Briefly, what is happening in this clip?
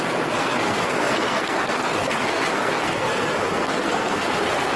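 Stream water rushing steadily over rocks, an even, unbroken rushing with no change in level.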